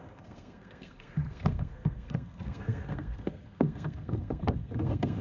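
Irregular knocks and thumps on a plastic sit-on-top kayak as the paddler climbs out onto a rock ledge in shallow water, starting about one and a half seconds in.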